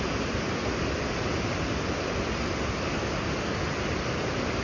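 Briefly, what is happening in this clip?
Steady rushing of water spilling over a low weir on a stream.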